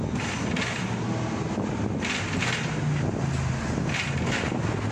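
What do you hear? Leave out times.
Hong Kong double-decker tram heard from inside on the upper deck as it runs along the street: a steady low rumble of wheels on rail, with frequent irregular rattles and clatters from the car body.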